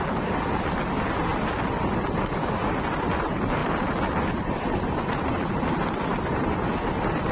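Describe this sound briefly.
Steady rush of wind on the microphone over the running rumble of a moving Indian Railways passenger coach, recorded at an open coach window.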